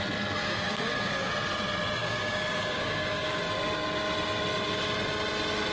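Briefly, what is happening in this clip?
Radio-controlled scale AS350 Ecureuil model helicopter in flight.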